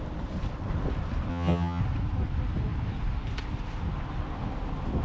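Wind buffeting an outdoor camera microphone as a steady low rumble, with a brief snatch of voice about one and a half seconds in.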